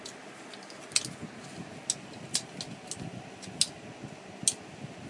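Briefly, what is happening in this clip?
A Scottish Fold cat batting and clawing at a brush while rolling on a rug: soft rustling, broken by about seven sharp, irregular little clicks and ticks.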